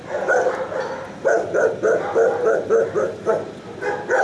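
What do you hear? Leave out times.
Dogs barking in a shelter kennel block, in long dense stretches broken by a few short pauses.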